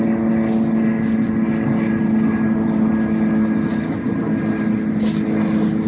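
A steady mechanical hum, even in pitch and level, with a few faint clicks near the end.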